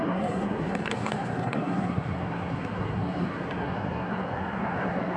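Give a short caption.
Steady noise of road traffic on a parkway, cars passing in a continuous wash, with a steady low hum underneath.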